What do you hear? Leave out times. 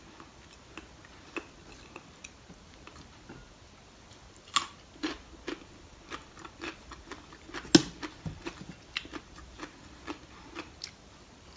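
A person chewing and biting food, mango, cheese and raw vegetables, with irregular mouth clicks and crunches close to the microphone.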